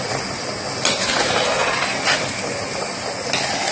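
A pot of chickpeas at a rolling boil, a soft steady bubbling hiss, with two sharp clicks of the metal spoon as the foam is skimmed off, about half a second in and near the end.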